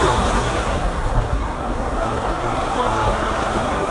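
Ocean surf breaking and washing against the rocks of a jetty, a steady rushing noise, with wind rumbling on the microphone.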